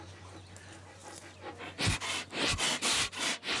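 Sloth bear snuffling right at the camera: after a quiet start, a quick run of loud breaths, about three a second, in the second half.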